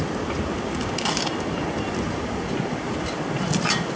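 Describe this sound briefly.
A few light metal clicks and knocks as the steel parts of a Packem trimmer rack are handled, over steady outdoor background noise.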